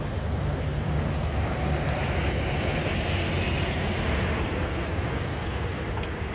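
Steady low motor rumble, with a broad rushing sound that swells and fades in the middle, like a vehicle or aircraft passing by.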